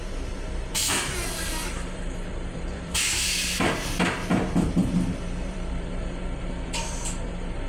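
Steady low hum of an M7 commuter railcar heard inside its small restroom, broken by several short bursts of hissing. About three and a half seconds in comes a spell of uneven knocks and rattles.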